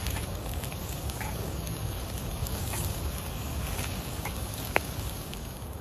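Food sizzling on a wire grill over glowing charcoal, a steady sizzle with small crackles and pops, and one sharper click nearly five seconds in.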